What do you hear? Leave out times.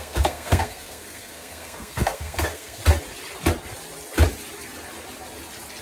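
Water running steadily from a tap into a bathtub, with a series of sharp knocks over it.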